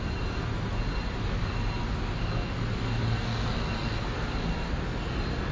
Sec., Keelung Rd., Da’an Dist., Taipei City - Traffic Sound
Traffic Sound, Walking in the street, Working hours, A lot of cars and locomotives
17 July 2015, 08:31